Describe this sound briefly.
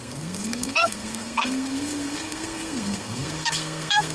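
Squeaking of fresh cattail leaves as they are bent and pressed into a weave: a dozen or so short, sharp squeaks, each falling in pitch, coming at irregular intervals. A faint low tone rising and falling in pitch runs underneath.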